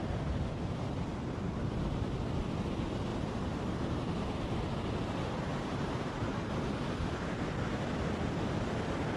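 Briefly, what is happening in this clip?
Ocean surf breaking and washing up a sandy beach: a steady hiss of water that swells and eases as each wave comes in.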